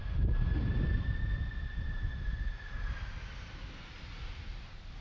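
Boeing 767-300 jet engines whining on final approach, the high whine dropping in pitch as the jet passes about two-thirds of the way in. Strong gusty wind rumbles on the microphone underneath.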